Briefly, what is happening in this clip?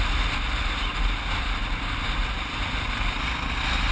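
Dual-sport motorcycle riding along a road, heard from a camera mounted on the bike: the engine runs steadily under heavy wind noise on the microphone.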